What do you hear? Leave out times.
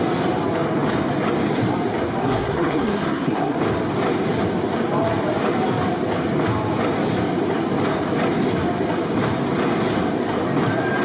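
600 HP Snow pipeline compressor engine, a four-stroke gas engine with two double-acting tandem cylinders, running steadily. Its valve gear and rods make a continuous mechanical clatter with a regular clicking beat.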